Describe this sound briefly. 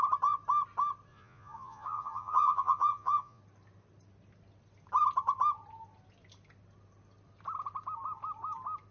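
Zebra dove (perkutut) cooing in repeated phrases of rapid staccato notes, about ten phrases with pauses between them.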